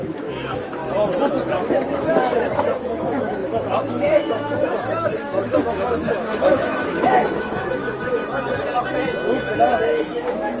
Walhain, Belgique - Local festivity
A local festivity in Perbais. This a cuistax race. This small village is very active in all kind of feasts.